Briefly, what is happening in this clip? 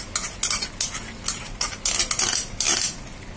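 Wooden spatula scraping and knocking beaten curd out of a small bowl into a pan of curry.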